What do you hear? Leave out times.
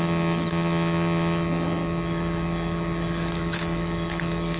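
A steady low hum.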